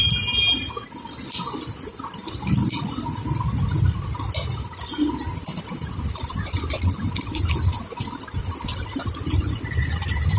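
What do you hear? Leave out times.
Relays on an 8-channel relay module clicking as they switch on and off, driven by an Arduino as IR remote buttons are pressed.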